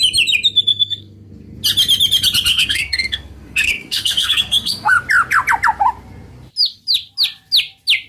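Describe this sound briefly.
White-rumped shama singing.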